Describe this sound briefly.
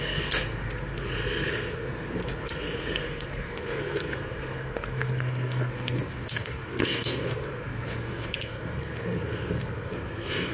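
Plastic clicks and snaps as a small accessory is fitted onto a Ninja Turtles Donatello action figure and its joints are handled: a scatter of short sharp clicks.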